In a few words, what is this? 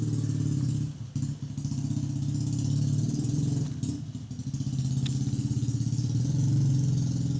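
engine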